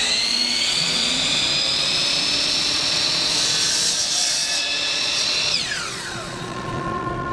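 Ridgid sliding compound miter saw starting up with a rising whine, then running at speed as the blade cuts through a wooden rod. About five and a half seconds in, the motor is switched off and the blade winds down with a falling whine.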